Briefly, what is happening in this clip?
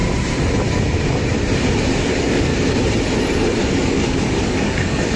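Freight train behind an electric locomotive passing at speed.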